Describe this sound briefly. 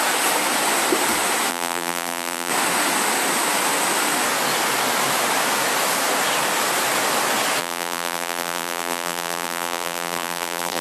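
Stones knocking together in sharp single clacks, about half a dozen spread out, as rocks are set and stacked into a hearth. Under them runs a steady rush of flowing water, with a thin high insect whine.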